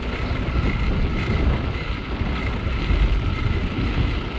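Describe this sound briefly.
Riding a bicycle on asphalt with a GoPro action camera: wind rumbling steadily on the microphone over tyre noise from the road, with a faint steady high whine underneath.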